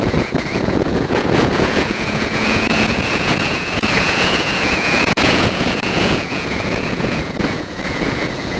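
Motorcycle riding at road speed: wind rushing over the microphone with the engine running underneath, and a faint high whine that climbs a little midway and drops back near the end.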